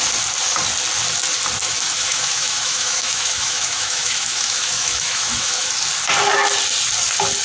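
Zlabia dough frying in hot oil in a pan: a steady sizzle, with a few short scrapes and knocks of the metal spoon turning it, the loudest cluster about six seconds in.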